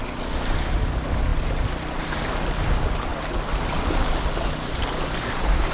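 Sea waves washing and splashing against the rock blocks of a jetty, with wind buffeting the microphone and a faint steady hum beneath.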